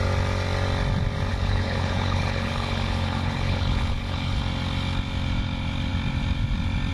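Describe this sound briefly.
Small petrol engine of a backpack power sprayer running steadily while spraying, its note growing fainter as the sprayer is carried away.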